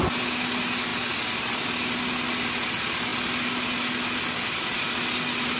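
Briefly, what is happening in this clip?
Junjin hydraulic rock drill rig drilling into a rock face, with a steady mechanical noise and a pulsing hum.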